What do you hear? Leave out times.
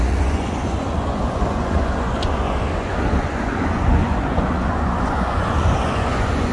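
Road traffic: cars passing by one after another on a busy road, over a steady low rumble.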